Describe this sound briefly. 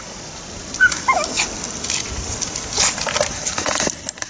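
A feist dog treeing a squirrel, giving a handful of short, high, pitch-bending yelps and whines at the base of the tree, with leaves rustling under her paws.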